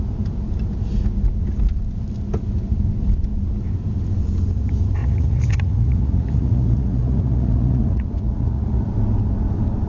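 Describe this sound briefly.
Steady low rumble of a car driving, heard from inside the cabin.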